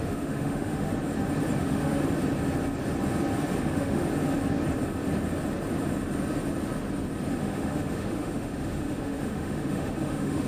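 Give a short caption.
1997 KONE inclined elevator cab travelling along its inclined track, heard from inside the cab: a steady rumble with faint constant whine tones above it.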